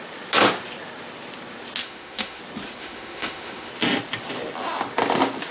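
Handling noise from 3D-printed plastic parts and tape being worked by hand: one sharp click about half a second in, a few fainter ticks, then short rustles toward the end.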